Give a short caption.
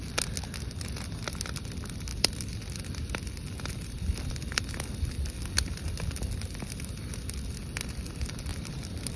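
Pile of dry branches and brush burning, crackling with frequent irregular snaps and pops over a steady low rumble.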